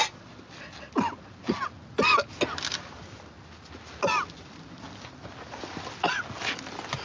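A man coughing and gagging in a series of short, sudden bursts, his reaction to a mouthful of surströmming (fermented Baltic herring).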